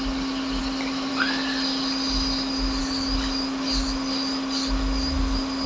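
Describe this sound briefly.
Hot air rework station blowing steadily with a constant hum while it heats the U5600 touch IC on an iPhone X logic board to free it; the solder has not yet let go.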